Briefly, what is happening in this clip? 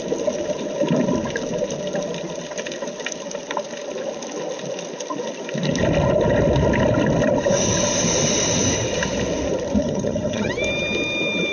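Scuba diver breathing through a regulator underwater.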